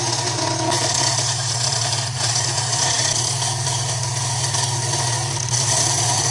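Wood lathe running with a hand turning tool cutting a spinning black walnut pen blank: a steady motor hum under the uneven hiss of the cut.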